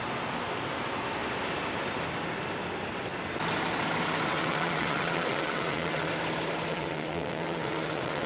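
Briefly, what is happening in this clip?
Steady noise of idling diesel semi-trucks at a truck-stop fuel island.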